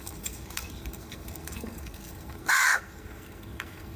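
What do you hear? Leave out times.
House crows cawing as they feed.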